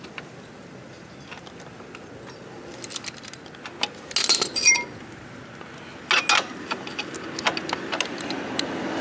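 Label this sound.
ratchet wrench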